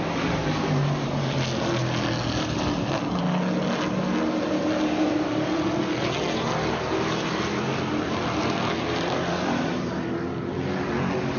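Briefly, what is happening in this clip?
Racing engines of super trucks on track in practice, running continuously at full volume.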